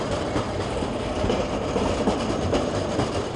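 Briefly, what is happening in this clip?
Articulated low-floor tram passing close on street track, its wheels rumbling steadily over the rails with irregular sharp clacks.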